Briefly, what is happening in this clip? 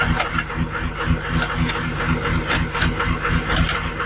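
Diesel engine of a Kato 25-ton rough-terrain crane running steadily, with scattered sharp clicks over the steady engine note.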